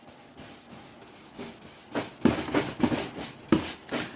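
A cloth rag wet with finish restorer rubbing over a varnished wooden radio cabinet: a run of short wiping strokes, about three a second, starting about a second in and stopping shortly before the end.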